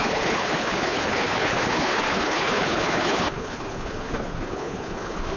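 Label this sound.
ocean surf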